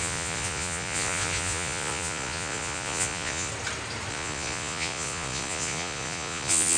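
Marinated chicken pieces deep-frying in hot oil: a steady sizzle with scattered small crackles. A short sharp clatter near the end.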